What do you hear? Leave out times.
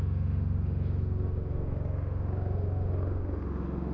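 V-22 Osprey tiltrotor flying in low, its prop-rotors and engines making a loud, steady low drone that shifts slightly in pitch.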